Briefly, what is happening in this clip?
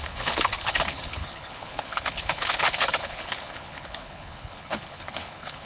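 Loose earth tipped out of a woven basket and sliding into a dug trench, in rustling, rushing bursts.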